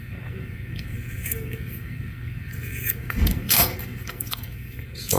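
Sharp scissors snipping off a leftover strand of nylon paracord: a quiet stretch of handling, then a crisp cut about three and a half seconds in, heard as two quick clicks with the second the loudest.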